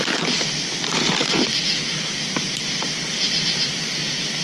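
Plastic glow-stick packaging crinkling, then one sharp snap about three seconds in: a glow stick being bent to crack its inner vial and set it glowing.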